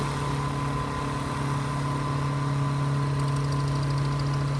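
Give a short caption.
Detroit Diesel two-stroke engine of an Oliver pulling tractor running steadily at one engine speed, with a steady high whine over its low note.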